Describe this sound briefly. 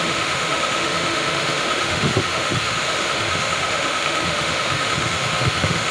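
Mercedes-Benz Actros 3331K's V6 diesel engine idling steadily while the tipper body is lowered.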